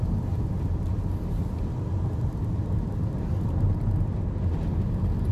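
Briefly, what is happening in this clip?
Steady low rumble of a car's engine and road noise, heard from inside the cabin while driving slowly.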